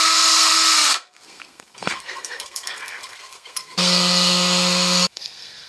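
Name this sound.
power tool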